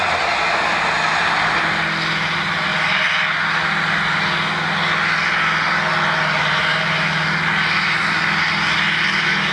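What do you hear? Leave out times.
Big farm tractor diesel engines at a tractor pull: a Ford tractor's engine runs steadily while it is hooked to the weight sled.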